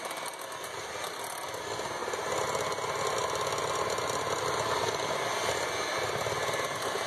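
Electric hand mixer running steadily, its beaters working through thick banana bread batter in a glass bowl as flour is blended in.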